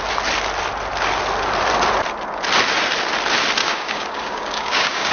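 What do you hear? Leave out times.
Thin, cheap polyethylene tarp crinkling and rustling steadily as it is shaken out and thrown over a pole frame.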